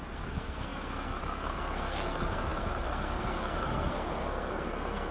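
A vehicle engine idling steadily with a low rumble, swelling slightly partway through.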